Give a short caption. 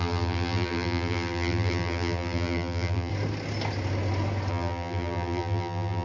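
Diesel engines of a Mahindra farm tractor and a JCB backhoe loader running steadily at idle, a deep even hum.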